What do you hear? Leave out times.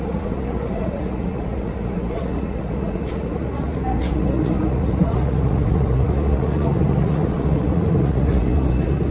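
Cabin sound of a 2015 Nova Bus LFS city bus.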